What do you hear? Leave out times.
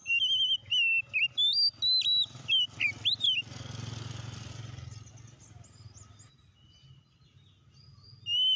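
Oriental magpie-robin singing.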